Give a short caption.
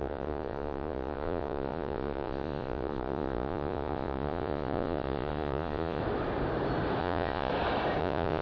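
Jet engine noise of a Boeing 787 airliner on final approach with its gear down: a steady rushing noise that slowly grows louder as the jet nears.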